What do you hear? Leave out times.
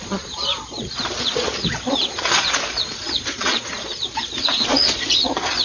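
Chickens clucking, with a steady stream of short, high, falling cheeps throughout and a few longer held calls.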